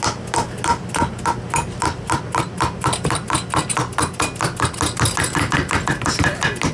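Two mallets tapping rapidly and alternately on the aluminium cylinder block of a 1974 Honda CB350F engine, about six light knocks a second. The taps drive the block evenly down over its studs onto the base gasket.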